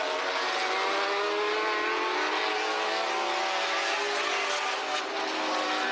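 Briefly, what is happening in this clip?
MotoGP racing motorcycle engine running at high revs.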